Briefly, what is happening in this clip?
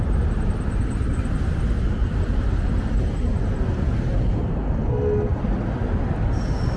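Road traffic on a busy city street: cars and a bus passing, over a steady low rumble of wind on the microphone.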